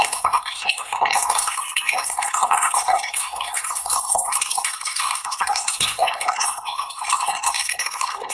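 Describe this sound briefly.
Steady trickling, babbling water, an unbroken splashing patter.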